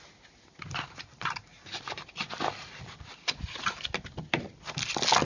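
Hands rummaging in a cardboard box and crinkling plastic packaging bags: an irregular run of rustles and scrapes, loudest about four and a half seconds in.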